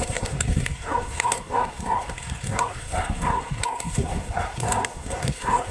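Bubble wrap crinkling and rustling as it is pulled open by hand. Over it, short high calls repeat about twice a second.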